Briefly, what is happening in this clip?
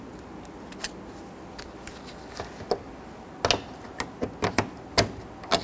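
Plastic push-type retainer buttons being pressed in at the centre and pried up out of a plastic panel with a trim tool and pick: irregular light clicks and snaps, a few at a time, with small handling rattles between them.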